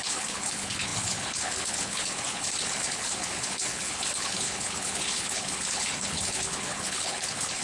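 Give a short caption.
Heavy rain pouring onto concrete paving and bare ground: a dense, steady hiss of splashing drops, full of tiny individual drop impacts.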